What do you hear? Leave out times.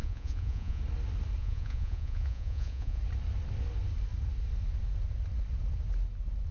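A car's engine and road noise heard from inside the cabin while driving: a steady deep rumble, with the engine note rising and falling as the car speeds up and slows.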